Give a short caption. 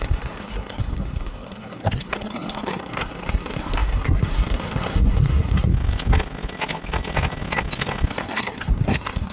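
Handling noises from putting a riding mower's rear wheel back on: scattered sharp clicks and knocks of metal and rubber parts, with a couple of stretches of low thuds.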